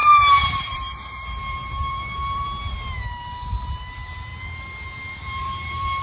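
Small 3D-printed F-22 RC plane's electric motor whining steadily in flight. The whine is loudest at the start and drops in pitch as the plane passes close, dips lower again about three seconds in, and rises a little near the end. Low wind rumble on the microphone sits underneath.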